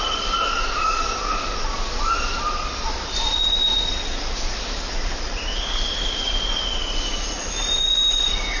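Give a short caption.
Forest ambience of several birds calling.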